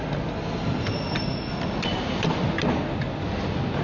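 Assembly-hall work noise: a steady background with three sharp knocks in quick succession about two seconds in.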